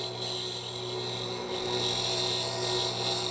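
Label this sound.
wood lathe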